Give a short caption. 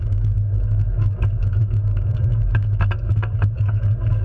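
Onboard a gravity-powered soapbox car running downhill on asphalt, with no engine: a steady low rumble of hard wheels on the road and wind on the microphone.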